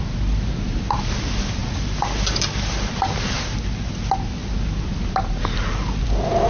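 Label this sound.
clicks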